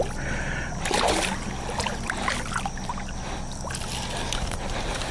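Water sloshing and splashing around a wading angler landing a smallmouth bass by hand, with a short sharp sound about a second in.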